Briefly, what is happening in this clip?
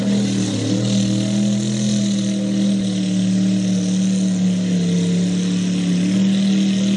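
Chevy mega truck's engine revving hard under load as it churns through a mud pit, its pitch climbing and dropping over and over.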